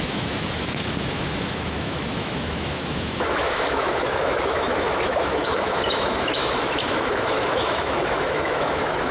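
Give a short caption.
Steady rushing of a small forest creek, with short high-pitched bird chirps.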